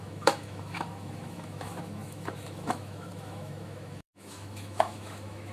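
Plastic tub lid being pressed shut, giving a few short sharp clicks, then one more knock as the plastic container is handled in the freezer compartment, over a faint steady hum.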